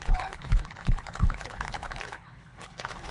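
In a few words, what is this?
thump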